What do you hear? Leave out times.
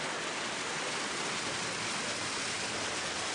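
Rotating brushes of a rollover car wash machine spinning and swishing against a car, a steady rushing noise. The machine is running its wash cycle.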